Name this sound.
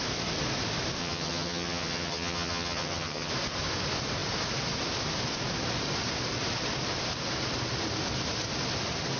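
rain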